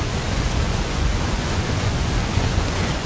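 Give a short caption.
Steady rushing noise, heaviest in the low end, with no distinct sounds in it; the elephants themselves are not heard.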